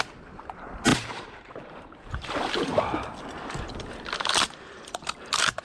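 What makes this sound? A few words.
shotgun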